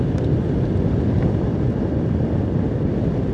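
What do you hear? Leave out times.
Wind buffeting a helmet-mounted microphone on a moving motorcycle, with the engine and road noise running underneath.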